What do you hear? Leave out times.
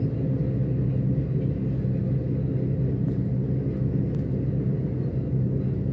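Passenger train running along the line, heard from inside the carriage.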